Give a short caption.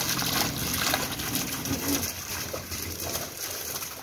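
Hot-spring water spouting from a pipe and splashing into a stone pool: a steady trickling, splashing noise.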